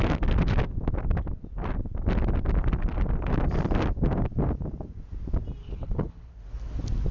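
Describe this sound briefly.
Wind buffeting the microphone on the open top deck of a moving tour bus, gusting irregularly over a low road and engine rumble.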